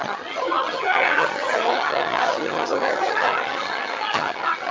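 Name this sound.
voices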